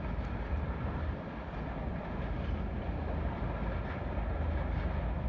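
An express train hauled by a PHA-20 diesel-electric locomotive running away along the track, giving a steady low rumble of wheels on rails and engine.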